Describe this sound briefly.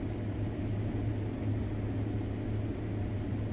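Combine harvester running steadily while harvesting corn, heard from inside its cab: a constant, unbroken drone of engine and machinery.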